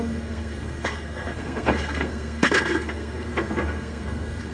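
Metal pots, bowls and utensils clinking lightly a handful of times on a metal table, with a short grunt from a man at the start and a faint steady hum underneath.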